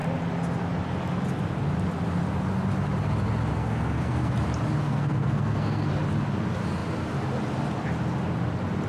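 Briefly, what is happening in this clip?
Steady low engine rumble of road traffic.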